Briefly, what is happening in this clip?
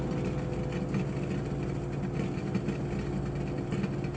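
A steady mechanical hum with a few fixed low tones, unchanging throughout.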